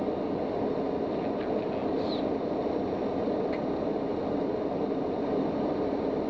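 Steady cabin noise inside a TBM850 single-engine turboprop on approach: its Pratt & Whitney PT6A engine and propeller at low power, around 20%, mixed with airflow noise.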